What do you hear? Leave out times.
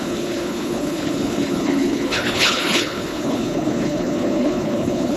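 Automatic pouch packing line with a multihead combination weigher running.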